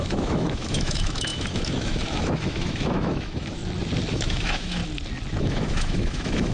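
Wind buffeting the microphone over the rush of a mountain bike's tyres on a loose dirt and gravel track at speed, with frequent sharp clicks and rattles from the bike over stones.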